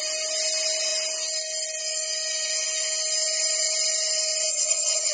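Cordless handheld mini vacuum cleaner (ccdi6rc0sl 50000Pa) switched on. Its motor spins up at once to a steady high whine over a rush of air, runs for about five seconds, then is switched off and winds down with a falling pitch near the end.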